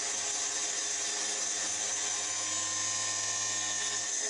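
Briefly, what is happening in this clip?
Milwaukee M18 FUEL 9-inch cordless brushless cut-off saw spinning up with a rising whine and cutting through a rusty steel T-post with its steel-cutting blade, a loud, steady high whine with grinding noise.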